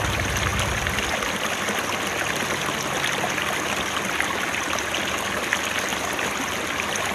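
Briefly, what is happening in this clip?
Shallow creek trickling and babbling steadily over stones.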